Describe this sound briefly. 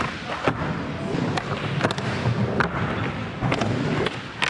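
Skateboard wheels rolling over concrete ramps, broken by frequent sharp clacks and slaps of the board and wheels striking the surface, echoing in a large hall.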